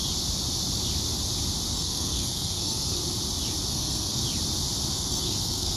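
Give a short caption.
Outdoor ambience.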